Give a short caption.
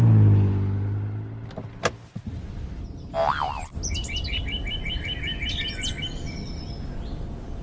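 Birds chirping over a steady outdoor background.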